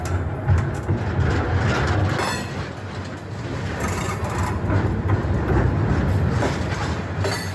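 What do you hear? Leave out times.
Train cars rolling directly over a microphone lying between the rails: a loud, continuous rumble and rattle, broken by repeated clacks and knocks as the wheels pass over the rail.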